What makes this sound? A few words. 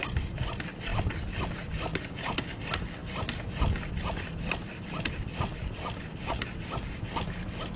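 bicycle pump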